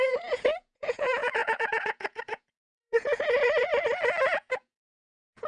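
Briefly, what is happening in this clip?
Baby laughing in several bouts of rapid, high-pitched 'ha-ha-ha' giggles with brief silent gaps between them.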